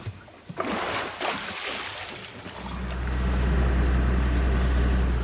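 Motorboat engine running at speed with a steady low drone, over the rush of wind and water. The rush comes first and the engine drone swells in about halfway through, then stops abruptly.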